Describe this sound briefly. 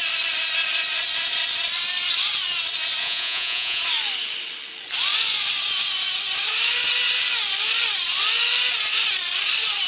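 Angle grinder with a sanding disc running and sanding the face of a wooden chopping block. Its whine sags and recovers as the disc is pressed into the wood, in several runs with brief let-offs and one short stop.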